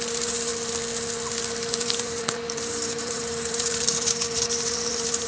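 Sandpaper rubbed by hand back and forth over a wooden handle, a dry scratching over a steady hum.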